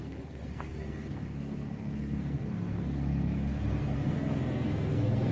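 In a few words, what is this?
water fountain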